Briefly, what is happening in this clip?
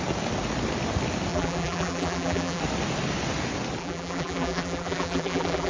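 Muddy floodwater rushing and cascading over a washed-out road edge, a steady, dense rush of water.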